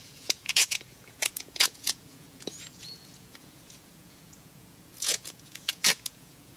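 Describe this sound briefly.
Wide silver duct tape being pulled off its roll and wrapped around a jam jar's metal lid to seal it, giving short irregular rips and crackles in scattered clusters.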